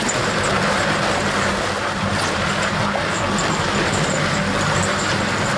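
A car tyre dragged by a Belgian draft horse over wet asphalt, making a steady rough scraping noise.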